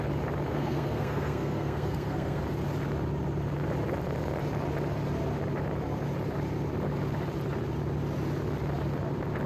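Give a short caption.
Boat engine running steadily, a loud low drone under rushing water and wind on the microphone.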